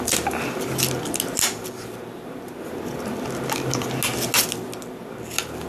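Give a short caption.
Handling noise of a handheld phone: scattered short, sharp clicks and light rustles over faint room hiss.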